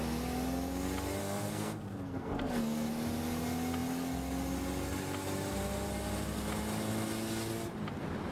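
Car engine heard from inside the cabin, pulling hard through the gears at highway speed. The revs climb steadily, dip at a gear shift about one and a half seconds in, climb again for about five seconds, and dip at a second shift near the end. A hiss rides over the engine and cuts out at each shift.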